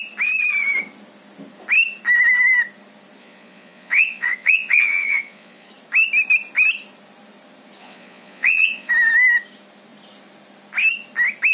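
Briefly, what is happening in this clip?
Lutino cockatiel whistling: short, sharp, falling chirps in clusters of two to four, repeated.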